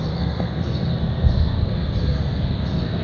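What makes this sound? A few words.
outdoor ambience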